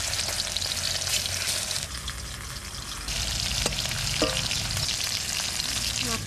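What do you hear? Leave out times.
Red vetki (barramundi) steaks frying in hot mustard oil in a metal wok: a loud, steady sizzle that starts abruptly as the fish goes into the oil, with a few scrapes of a spatula.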